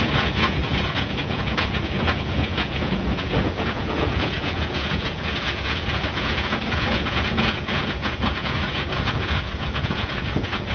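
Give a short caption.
Automatic car wash heard from inside the car: cloth brushes and hanging cloth strips scrubbing and slapping over the body and glass amid rushing water spray, a steady loud wash with constant rapid clatter.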